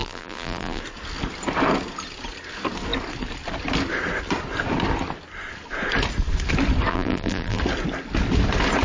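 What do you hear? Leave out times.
Enduro mountain bike riding down a rocky dirt trail.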